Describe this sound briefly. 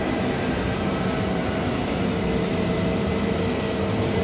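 Airliner jet engines running at idle: a steady whine and hum with several held tones.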